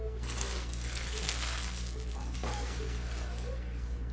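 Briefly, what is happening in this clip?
Foil trading-card pack wrappers crinkling and cards being handled and stacked, in irregular clusters of rustling, over a steady low hum.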